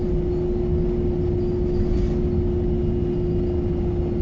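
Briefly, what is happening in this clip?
Alexander Dennis Enviro200 MMC single-deck bus heard from inside the saloon while under way: engine and drivetrain running with a steady whine over low road rumble, and a few light rattles.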